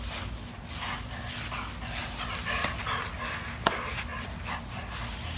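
Old English Sheepdog panting softly as she walks, with one sharp click about three and a half seconds in.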